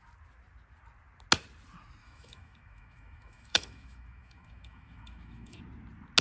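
Strands of woven 4x4 fence wire being snipped with hand wire cutters: three sharp snaps, two to three seconds apart, as the wire is cut off the roll.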